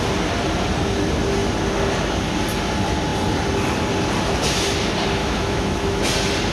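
Steady mechanical hum of a robotic carton-palletizing cell running: an ABB robot arm and roller conveyors, with a faint steady tone. Two short bursts of air hiss, about four and a half and six seconds in, come from the gripper's pneumatics as it handles the boxes.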